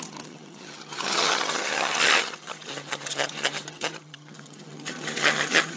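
Dry cat kibble shaken out of a cardboard box onto concrete pavement: a rustle of the box being handled, then from about three seconds in a run of quick small clicks and rattles as the pellets hit the ground.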